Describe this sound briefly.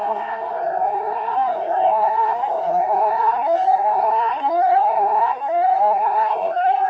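Tsunami warning siren sounding a fast, repeating rising whoop.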